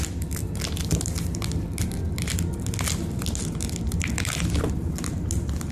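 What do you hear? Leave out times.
A baseball card pack's wrapper being torn open by hand in short rips: irregular crinkling and tearing crackles.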